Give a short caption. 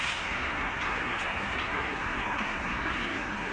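Pakistan Railways passenger coaches rolling slowly past, their wheels clicking over rail joints.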